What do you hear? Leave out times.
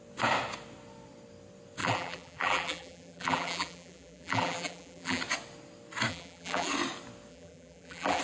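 Kitchen knife slicing tomatoes on a wooden cutting board.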